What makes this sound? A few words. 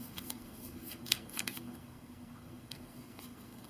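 tube cap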